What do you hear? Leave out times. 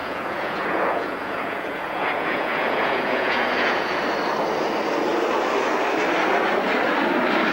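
An F-16 fighter's jet engine running on the ground: a loud rushing noise with a faint high whine that grows gradually louder.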